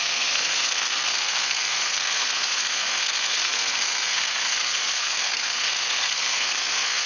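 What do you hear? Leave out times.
A homemade magnet generator machine running fast: a bread-mixer motor drives plastic gears and a row of rocking arms that trip magnets, making a steady, dense mechanical clatter.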